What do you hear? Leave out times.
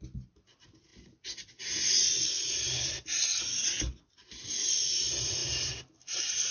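Knife blade, held at a set angle by a clip-on blade guide, scraped back and forth along a wet Parkside 2-in-1 whetstone.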